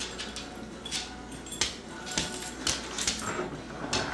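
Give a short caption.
English bulldog making a series of short, rough, unpitched sounds with small clicks in between.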